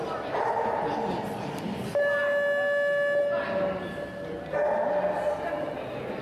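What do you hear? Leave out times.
Dog barking and yipping repeatedly while running an agility course.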